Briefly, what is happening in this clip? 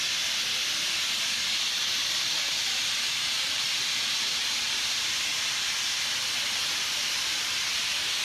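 Steady loud hissing rush from a burning building.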